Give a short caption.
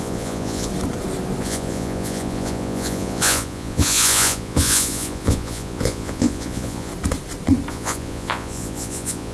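Hands kneading and working soft bread dough on a floured countertop: soft rubbing and squishing.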